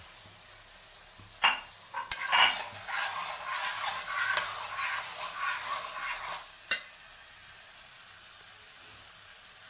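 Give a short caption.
Metal spatula stirring and scraping through a thick, sizzling tomato-and-jaggery chutney in a metal kadai, in about four spells of stirring with sharp knocks of the spatula against the pan between and within them. A faint sizzle carries on in the pauses.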